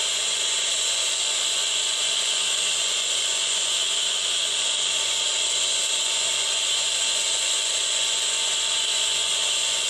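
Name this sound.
CNC router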